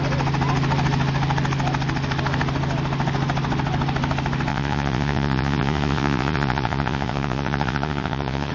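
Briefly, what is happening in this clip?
Robinson R44 Raven II helicopter with its Lycoming IO-540 six-cylinder piston engine running at flight power as it lifts off into a low hover, the main and tail rotors turning. Loud and steady throughout.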